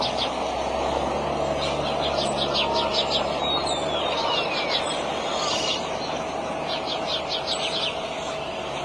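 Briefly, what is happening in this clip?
Small wild birds chirping and trilling throughout, over a steady faint hum.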